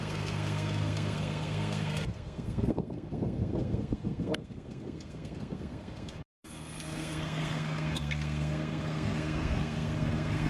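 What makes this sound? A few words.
riding mower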